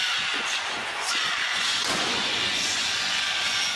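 Arena crowd cheering after a goal, with the Blue Jackets' goal cannon firing one loud boom about two seconds in.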